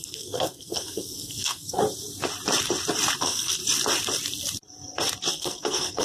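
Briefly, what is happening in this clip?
Lentils and dried red chillies frying in hot oil in a pan. There is a steady sizzle dense with small crackles and pops, and a spatula clicks and scrapes as it stirs.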